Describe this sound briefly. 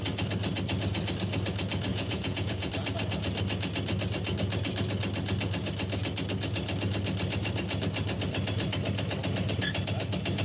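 A motor-driven tobacco shredding machine running, its blade chopping leaf in a rapid, even chatter of strokes over a steady drone.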